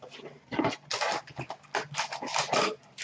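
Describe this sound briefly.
Fingers scraping, tapping and tearing at a cardboard trading-card box as it is opened: a run of short, irregular scratches and rips.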